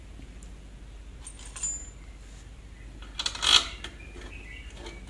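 Light clicks and a short clatter of plastic and metal parts as the stator of an LG front-loader's direct-drive motor is handled and pressed back onto its mounting, the loudest clatter a little past halfway.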